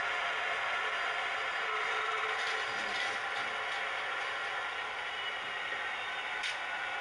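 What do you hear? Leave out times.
Diesel engine sound from a sound decoder in a model diesel locomotive, played through the model's own small speaker as it runs on the layout.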